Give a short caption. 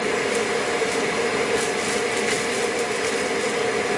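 Proscenic M7 Pro self-emptying dock's suction motor emptying the docked robot vacuum's dustbin. A steady whine over rushing air.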